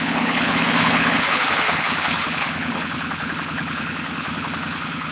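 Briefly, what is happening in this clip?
Can-Am Outlander 650 Max ATV's V-twin engine running at low, steady revs, growing louder as the quad comes closer.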